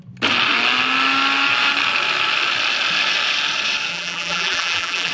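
Nutribullet NB-101S blender motor running with an empty cup. It stops for a moment, then starts again about half a second in with a rising whine as it spins up, and runs steadily after that.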